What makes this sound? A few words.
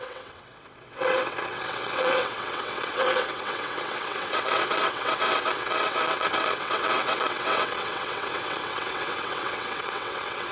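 radio static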